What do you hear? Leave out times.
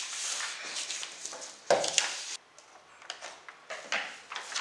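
Sheets of printer paper rustling and crinkling as they are handled, with scissors cutting through paper, in irregular bursts.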